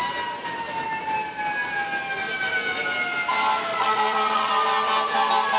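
Fire truck sirens on responding FDNY apparatus: a long, slowly falling wail, then a second siren tone coming in loudly about three seconds in.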